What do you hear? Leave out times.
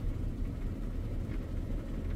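Engines running steadily with no speech.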